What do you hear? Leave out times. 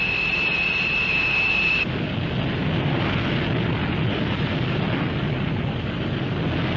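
YF-16 prototype's Pratt & Whitney F100 jet engine running while the fighter taxis.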